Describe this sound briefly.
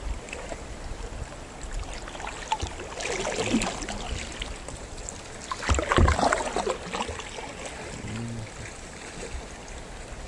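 Canoe paddles dipping and splashing in the water at irregular intervals.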